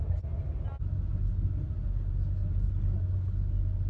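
Steady low rumble of a diesel passenger train running along the line, heard from inside the carriage, with a faint click about a second in.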